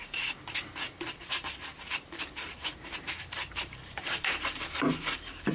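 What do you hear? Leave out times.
Stiff brush dabbing oil finish into the routed letters of a hardwood sign: quick, irregular taps and rubbing of bristles on wood, coming in clusters.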